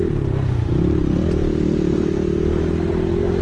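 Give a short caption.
Motocross dirt bike engine heard up close from the bike itself, running under way with the revs rising and falling again and again as it works through the track.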